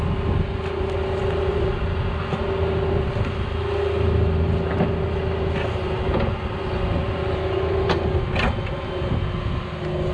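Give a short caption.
Cat 304 mini excavator's diesel engine running and working under hydraulic load as it digs.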